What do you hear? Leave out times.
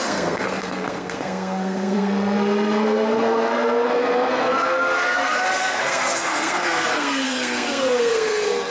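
Historic Formula One cars with Cosworth DFV V8 engines racing past one after another. Each engine rises in pitch as it accelerates and drops sharply as the car passes and shifts.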